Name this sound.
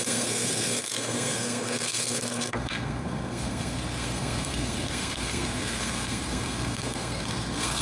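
slime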